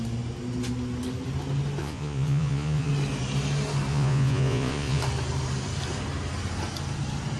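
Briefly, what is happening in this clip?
A road vehicle's engine running close by in street traffic.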